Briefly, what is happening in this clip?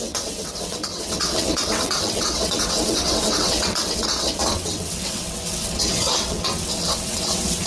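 Egg frying in hot oil in a wok, sizzling, while a steel ladle stirs and scrapes, clanking against the wok.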